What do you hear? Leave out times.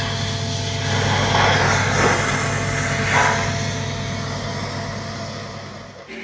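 Diesel locomotive idling sound: a steady low engine drone.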